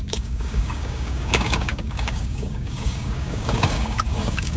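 Eating sounds: finger-licking, lip smacks and quiet chewing, with a few short clicks and rustles of a paper food wrapper, over a low steady rumble inside a car cabin.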